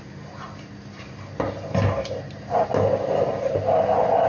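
A wooden spoon stirring thick, cooking milk custard in a pot, with three knocks of the spoon against the pot and a soft scraping swish near the end. It is stirred quickly to keep the thickening cream from sticking to the bottom.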